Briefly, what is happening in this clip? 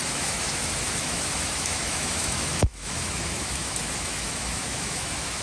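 Heavy rain falling steadily on a wooden deck and the street beyond, a constant hiss of drops.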